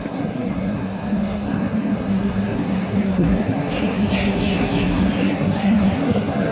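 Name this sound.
ambience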